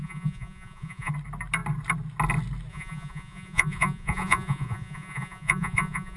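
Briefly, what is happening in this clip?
A motor yacht on choppy water: a steady low rumble with wind and water noise, broken by occasional short knocks and rattles.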